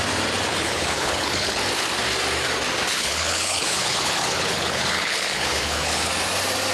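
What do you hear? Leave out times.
Several school bus engines revving and running hard in a demolition derby, their pitch rising and falling, with occasional crunching metal impacts as the buses ram one another.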